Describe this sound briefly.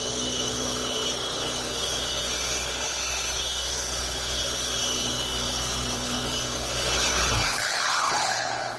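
Cordless dual-action polisher running steadily with a foam pad and heavy-cut compound, cutting bird-dropping etching out of the clear coat.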